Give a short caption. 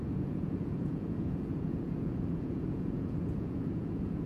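Airbus A380 passenger cabin in flight: a steady low rush of cabin noise, with a few faint clicks now and then.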